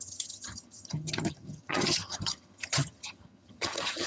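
Hands rummaging through a bag of costume jewelry: several short bursts of crinkling and light clinking.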